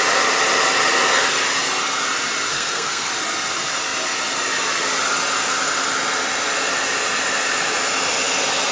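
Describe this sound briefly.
Handheld hair dryer running on its high fan, cool setting.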